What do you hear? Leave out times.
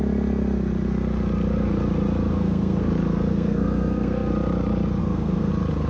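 ATV engine running steadily at a fairly even pitch, loud and close from the quad being ridden.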